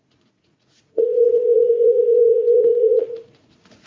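Telephone ringback tone: a single steady two-second tone, the sign that an outgoing call is ringing at the other end and has not yet been answered.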